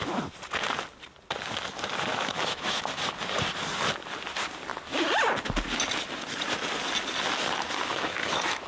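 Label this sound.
backpack zipper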